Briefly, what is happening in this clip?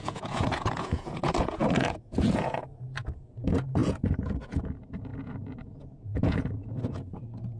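Hands handling a cardboard box and a plastic toy helicopter with its packaging: irregular scraping, rustling and knocks of cardboard and plastic.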